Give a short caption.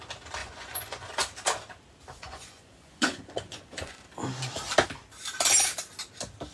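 A string of sharp clicks and knocks from a hand-held paper punch and other craft tools being handled on a wooden tabletop.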